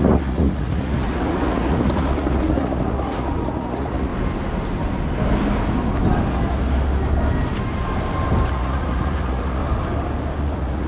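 Busy city street background noise: a steady low rumble of passing traffic, heaviest about six to eight seconds in.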